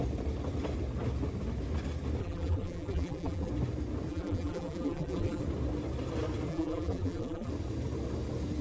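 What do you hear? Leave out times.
DJ-class diesel-electric locomotive running under way, heard close up: a steady engine drone mixed with wheel and rail noise and wind.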